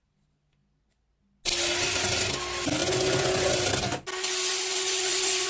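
Power drill spinning a sanding pad against the outside of a rusty metal sheep bell: a steady, loud rasping hiss with the motor's whine under it. It starts about one and a half seconds in, breaks off for a moment a little past the middle, then runs on until just before the end.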